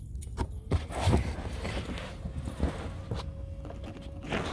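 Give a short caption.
Irregular rustling and scuffing of someone shifting and crawling over dirt, with scattered small knocks and handling clicks.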